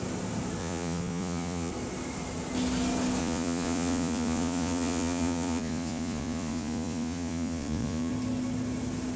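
MUNI Metro light rail vehicle running, a steady hum with one constant low tone. It grows louder and hissier about three seconds in and drops back sharply near six seconds.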